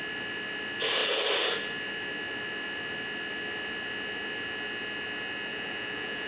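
Steady electrical hum with several thin high-pitched tones over a hiss. About half a second in, a brief loud burst of static-like noise lasts under a second.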